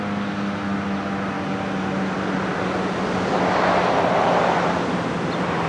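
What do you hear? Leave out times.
Federal Signal 2001-130 electromechanical warning siren winding down.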